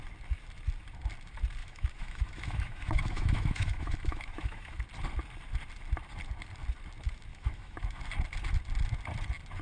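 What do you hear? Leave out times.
Mountain bike rolling fast down a rocky trail: knobbly tyres rumbling over rock slabs and loose gravel, with the bike rattling and clattering at every bump and a few heavier knocks now and then.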